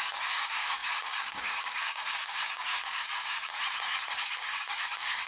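Cheap plastic USB hand-crank generator cranked fast by hand: a steady grinding whirr of its hard styrene-type plastic gear train, with rapid clicking as the gears skip teeth even under no load. The skipping marks a gearbox too weak to hold the cranking speed, freshly greased with molybdenum grease.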